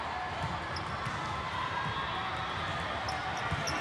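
Busy gym during volleyball play: volleyballs hitting the floor and hands in irregular dull thumps over a steady hubbub of voices, with a few short high squeaks, like sneakers on the court, in the second half.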